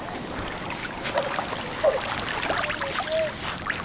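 Shallow water running steadily, broken by small irregular splashes as a toy doll is dipped and walked through it.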